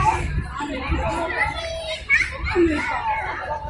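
Several children's voices calling and chattering at play, with high shouts that rise and fall in pitch.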